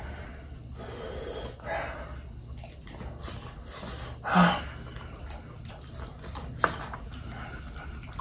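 A man breathing audibly through his mouth and chewing a spoonful of mac and cheese, his mouth still burning from extra-hot chicken. There is a louder breath about four and a half seconds in and a short click about six and a half seconds in.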